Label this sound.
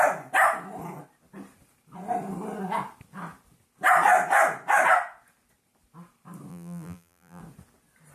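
dog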